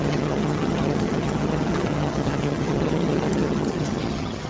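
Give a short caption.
Heavy rain pouring down.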